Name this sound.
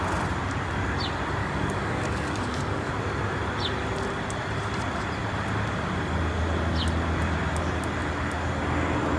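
sparrow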